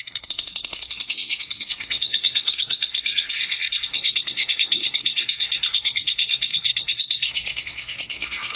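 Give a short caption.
Fischer's lovebird giving a long 'ngekek'.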